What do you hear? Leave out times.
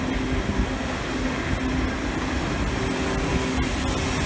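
D51 498 steam locomotive giving off a steady low rumble and hiss.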